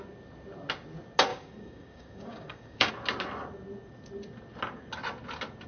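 Clicks and knocks of a coaxial cable with metal BNC connectors being handled and set down on a desk, with two sharper knocks about a second and a half and three seconds in, and lighter clicks near the end.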